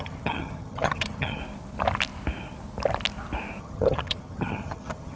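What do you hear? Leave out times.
A person drinking banana milk through a straw from a carton.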